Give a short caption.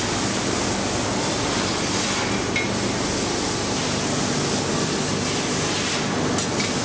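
Steady din of workshop machinery while a hydraulic press brake is worked.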